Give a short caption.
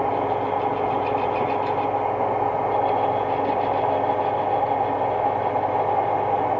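Metal lathe running steadily, its chuck spinning a brass workpiece while a parting tool cuts it off.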